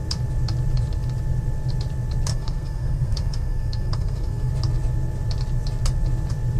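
Computer keyboard being typed on: scattered, irregular keystrokes as short text is entered, over a faint steady hum.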